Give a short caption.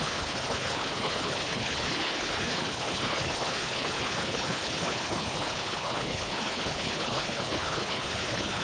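Waterfall pouring down a rock face: a steady, unbroken rush of falling water with a bright hiss.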